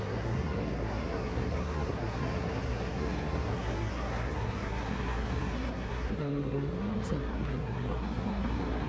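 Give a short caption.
Carrier package air-conditioning unit running: a loud, steady whoosh of its fans with a low steady hum underneath.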